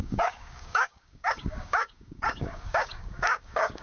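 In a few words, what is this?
dog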